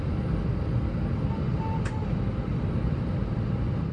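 Steady low rushing hum of an Airbus A319's cabin while it is parked at the gate before departure. A faint short tone and a single sharp click come about halfway through.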